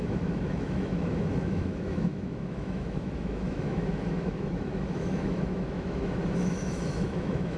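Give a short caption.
Manifest freight train's cars rolling past at speed: a steady rumble and clatter of steel wheels on the rails, with a few brief high wheel squeals.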